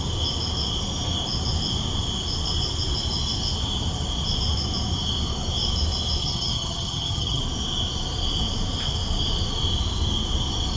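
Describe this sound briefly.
Insects shrilling and chirping steadily in the night.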